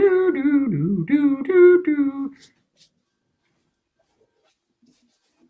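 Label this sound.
humming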